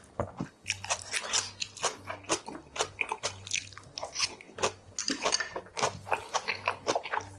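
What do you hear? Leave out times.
Close-miked chewing of fresh kimchi and boiled pork: dense, rapid crunching with wet mouth sounds, and a few louder bursts.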